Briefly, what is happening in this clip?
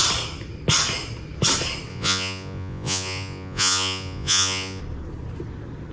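Hand air blower squeezed again and again to puff coffee grounds out of hand coffee grinder parts.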